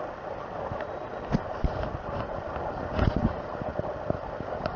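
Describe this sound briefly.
Steady outdoor background hiss and rumble.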